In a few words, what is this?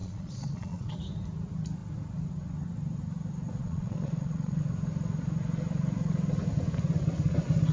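vehicle engine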